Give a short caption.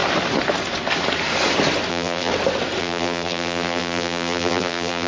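A Nissan Patrol Y62's V8 engine running as it tows a caravan through creek crossings, its note stepping up and down with the revs.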